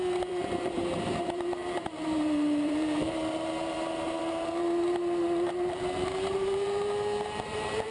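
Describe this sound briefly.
Middleweight supersport race bike's engine running hard at high revs, recorded onboard with wind rushing over the fairing. The pitch rises and falls slowly through the corners.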